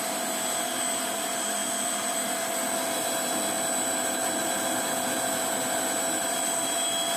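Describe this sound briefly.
Davey DynaDrive variable-speed booster pump running under load: a steady motor hum with a thin high whine.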